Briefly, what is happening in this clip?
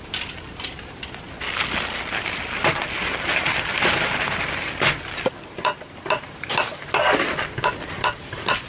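Cookware and utensils clinking: a rustling hiss.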